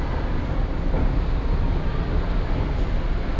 Beitou Station, Taipei City - Walking at the station
Walking at the station, traffic sound, From the station hall to the platform
Beitou District, Taipei City, Taiwan